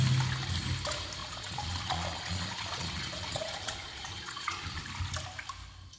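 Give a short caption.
Urinal flushing from its flush valve.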